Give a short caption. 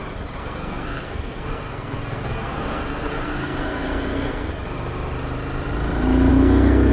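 Honda sport motorcycle's engine running on the move, with wind noise, its pitch rising and falling with the throttle.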